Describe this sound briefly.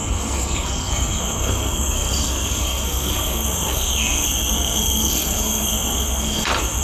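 Steady, high-pitched chorus of insects such as crickets, holding two unbroken tones, with a low rumble beneath.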